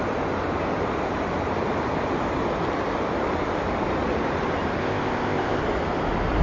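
Steady rushing of wind and river water, with low buffets of wind on the microphone near the end.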